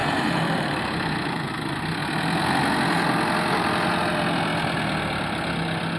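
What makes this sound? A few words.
tractor engine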